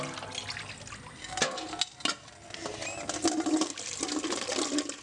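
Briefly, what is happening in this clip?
Water running from a tap and splashing over hands as they clean giant African snail meat.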